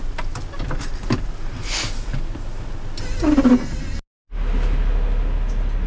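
Bin lorry's diesel engine running at a low rumble, heard from inside the cab, with rain and windscreen wiper noise and a short squeak about three and a half seconds in. The sound cuts out briefly and gives way to a refuse truck engine idling steadily in the cab.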